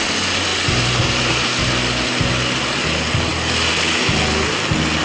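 Onion, tomato and sauce base frying in hot oil in a non-stick wok, a steady sizzle made sharper by a little water just added to the pan. A spatula stirs and scrapes through it with occasional light knocks.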